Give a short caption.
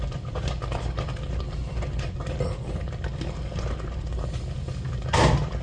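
Pieces of cooked chicken tipped from a plastic tub into a pot of thick, roux-based sauce.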